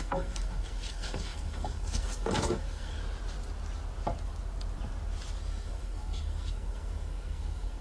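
Wooden knocks and a scraping clunk as a log is set as a crossbeam on the crossed tops of wooden tripod poles. The loudest is a short rough clunk about two seconds in, with a few sharper single knocks before and after it, over a steady low rumble.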